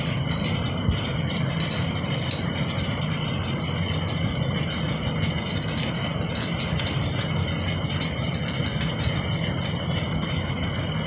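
Plastic wrapping crinkling and rustling as it is handled and pulled off a gooseneck phone holder, with irregular small clicks and one sharp click about two seconds in. Under it runs a steady low hum.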